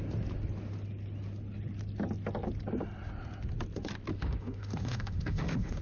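Water splashing and lapping around a plastic kayak hull, with irregular sharp knocks and clicks of fishing gear being handled and a steady low hum underneath.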